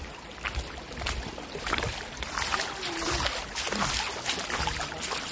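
Running stream water splashing over rocks, with irregular splashes throughout.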